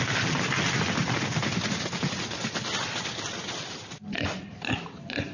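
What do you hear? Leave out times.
Steady outdoor background noise.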